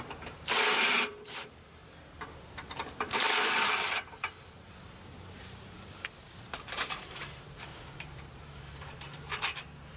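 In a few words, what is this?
impact driver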